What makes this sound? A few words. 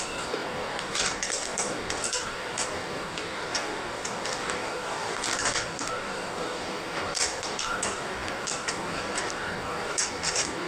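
pliers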